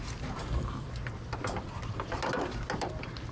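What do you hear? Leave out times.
Metal chain and fittings clinking and rattling with scattered knocks as a dead buck is chained to a pickup's steel dog box, over a steady low hum.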